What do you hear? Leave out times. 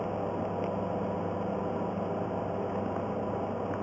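Steady machine hum with several tones, from the isolator's ventilation fan, with a few light clicks and knocks as the glove-port rings and plastic sleeve are handled.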